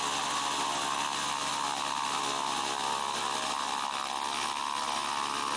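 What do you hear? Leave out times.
Kitfox light plane's propeller engine running steadily at close range as it taxis on grass.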